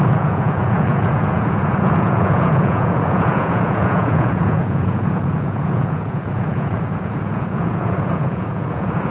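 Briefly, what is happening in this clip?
A couple of clicks.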